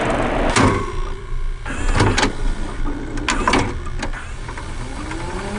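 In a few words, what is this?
sound effects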